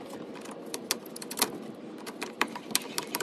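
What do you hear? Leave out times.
A series of small clicks and rattles from a driver working a worm-gear hose clamp, and the rubber coolant hose being twisted off the plastic thermostat housing outlet.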